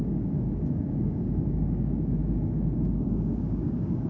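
Steady low rumble of a Boeing 737-800's engines and airflow, heard from inside the passenger cabin while the airliner descends.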